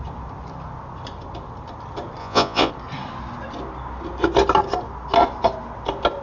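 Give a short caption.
Steel U-bolts clinking and knocking against a Land Rover Series 2 rear axle casing and spring bracket plate as they are fitted by hand.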